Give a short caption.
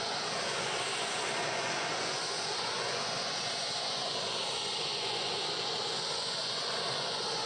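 Eurocopter AS532 Cougar's twin turboshaft engines and main rotor running on the ground as it spools up before take-off.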